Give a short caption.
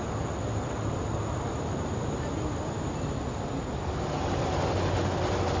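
Insects trilling steadily in a high, even chorus over a low rumble.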